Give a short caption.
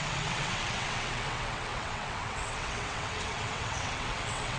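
Steady outdoor background noise.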